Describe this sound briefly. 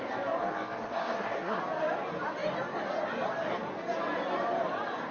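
Crowd chatter in a busy covered market: many people talking at once in a steady, unbroken babble of overlapping voices.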